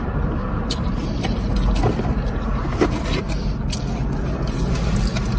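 Close-up eating sounds: chewing, with scattered small clicks and rustles as fingers pick fried chicken and fries out of a styrofoam takeout box. A steady low hum runs beneath.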